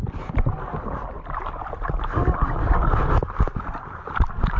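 Muffled water sloshing and gurgling around an action camera held under the surface, with many scattered knocks and clicks against its housing.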